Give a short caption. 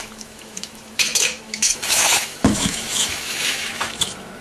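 Kitchen sounds of making ramen stock and chashu: raw chicken meat and dried sardines going into a pot of stock, with metal pots and utensils clattering and liquid splashing.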